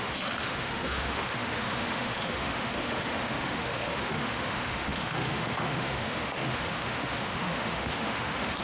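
Scraper blade and flat pry bar working under an RV's fiberglass skin and trim strip to pry the panel loose. A few sharp clicks and cracks sound over a steady background hiss, the loudest a little past the middle.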